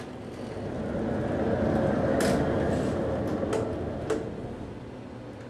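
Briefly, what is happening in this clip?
An overhead X-ray tube being moved and set into position over the table.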